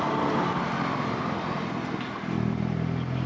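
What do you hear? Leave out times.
Road traffic: vehicle engines running and passing by, swelling and fading.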